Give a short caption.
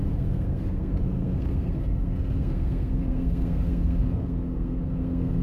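Saab 9-5 Aero's turbocharged 2.3-litre four-cylinder running steadily, heard from inside the cabin on a downhill run.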